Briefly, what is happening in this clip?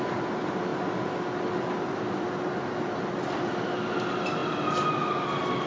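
Onboard running noise of a Manyosen MLRV1000 low-floor tram, a steady rumble of wheels on rail with faint motor tones, as it approaches the terminus.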